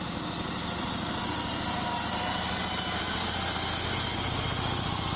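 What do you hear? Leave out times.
Small tractor's engine running steadily as the tractor drives past at close range.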